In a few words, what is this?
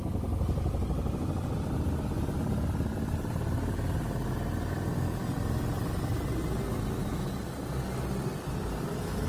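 engine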